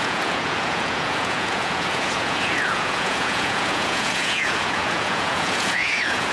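Leafy fodder branches rustling as they are gathered into a pile, over a steady rushing noise. A few short chirps come about two and a half, four and five and a half seconds in.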